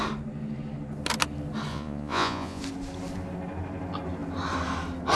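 Sharp clicks from the dial of an old portable radio being turned, one at the start and a quick pair about a second in, among a man's shaky breaths over a low steady hum.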